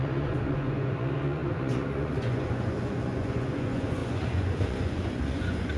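Otis hydraulic elevator arriving at a train platform, its doors sliding open with a couple of light clicks about one and a half seconds in. Under it runs a steady low hum and the rumble of the rail platform beyond.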